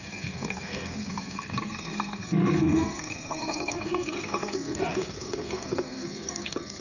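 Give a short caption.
Tap water running steadily into a sink, the stream splashing onto a cupped hand holding a giant African land snail.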